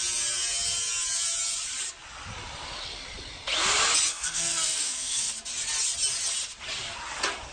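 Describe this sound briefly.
Electric power saw cutting sheet tin.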